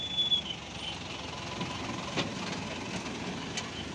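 A pickup truck's engine running as it drives close past, over the hum of motorbike traffic. A short high beep sounds right at the start, and there is a sharp knock about two and a half seconds in.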